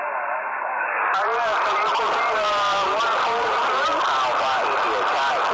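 A man's voice received over a radio transceiver, narrow and tinny, with hiss coming in over it about one and a half seconds in.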